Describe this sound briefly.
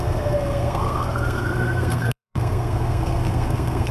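A siren in wail mode.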